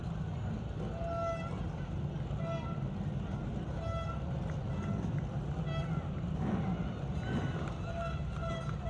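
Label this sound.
car horn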